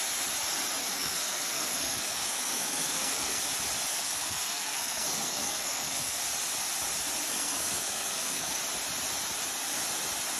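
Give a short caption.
Multi-tiered mountain waterfall pouring into a rock pool: a steady, dense rush of falling water.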